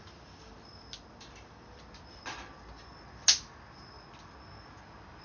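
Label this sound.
click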